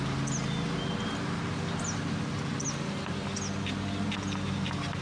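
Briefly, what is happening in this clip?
A horse loping on an arena's sand footing.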